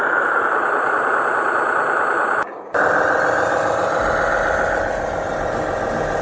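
Truck engine running steadily. The sound cuts out for a moment about two and a half seconds in, then resumes with a deeper hum added in the second half.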